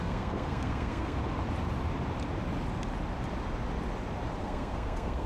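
Steady outdoor city background noise: a low rumble of road traffic with a hiss over it and a few faint high ticks.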